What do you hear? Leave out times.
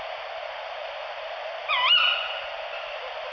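Owl hooting.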